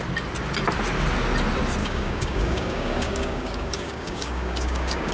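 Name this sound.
chopsticks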